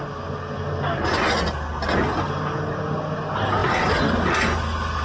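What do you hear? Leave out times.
CAT D7G crawler bulldozer's six-cylinder diesel engine running under load as the machine pushes against a large boulder, its note shifting as the load changes. About eight sharp metallic clanks and knocks from the blade and tracks work against the rock.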